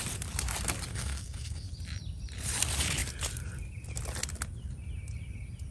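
Pepper plant leaves rustling and brushing against the phone as it is pushed in among the plants, in faint swells with light clicks.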